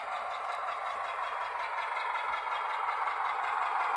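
Recorded diesel engine sound of a Ruston 48DS shunter, played by a DCC sound decoder through a tiny sugar cube speaker inside an OO gauge model locomotive as it runs along the track. It is thin, with little bass, and grows louder as the model comes closer.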